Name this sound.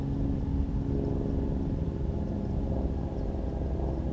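engine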